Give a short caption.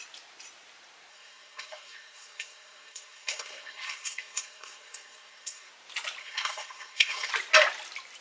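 Light splashing and dripping of stream water as something is rinsed in a shallow rock pool, with runs of short quick knife scrapes.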